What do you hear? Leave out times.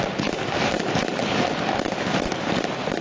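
Fireworks display: aerial shells and comets launching and bursting one after another, with a continuous stream of bangs and crackling.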